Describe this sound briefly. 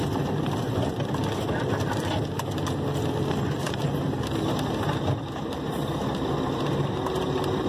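Truck engine running at low speed, heard from inside the cab, with clatters and knocks from the cab and load jolting over a rough dirt road.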